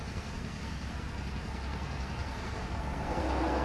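A steady low background hum, growing slightly louder near the end.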